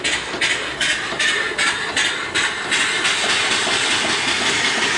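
Small horizontal steam engine puffing exhaust steam about two to three times a second, giving way about three seconds in to a steady hiss of escaping steam. The engine has not taken off on its start.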